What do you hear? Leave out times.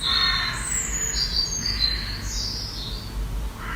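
A bird calling over and over, faintly: two runs of short, repeated calls of about four or five each, with a brief pause between them, over a steady low hum.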